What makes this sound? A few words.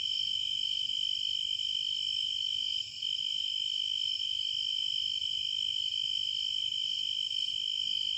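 insects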